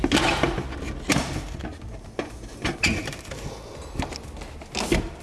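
A thin sheet-metal panel being pushed and fitted into a window frame: irregular knocks, taps and scrapes of metal against the frame, with a few sharper clicks.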